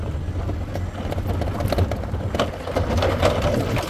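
Linde forklift running and moving, heard from inside its cab: a steady low hum, with clattering and rattling that grows busier about two seconds in.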